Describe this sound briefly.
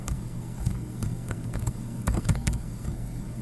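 Computer keyboard keys being typed, irregular separate clicks with short pauses between them, over a faint steady low hum.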